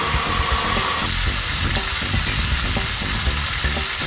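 Steady hiss of water jetting from a hose-fed Spray-N-Mow spray nozzle up against the underside of a mower deck, changing in tone about a second in.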